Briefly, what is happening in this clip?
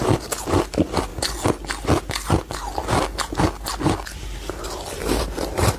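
A person biting and chewing chunks of powdery frozen ice: many crisp crunches in quick succession.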